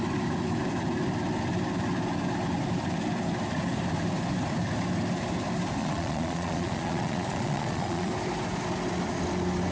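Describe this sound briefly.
Kubota DC-93 combine harvester's diesel engine running steadily under load while it harvests rice, its tracks sunk in soft mud.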